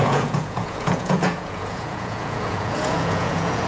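Diesel engines of heavy machinery, a wheel loader and an excavator, running in the mud. There are a few short sharp sounds in the first second and a half, and the engine note grows louder and steadier about three seconds in.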